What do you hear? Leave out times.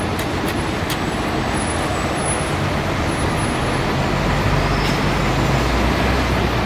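Road traffic noise with a heavy vehicle's engine running.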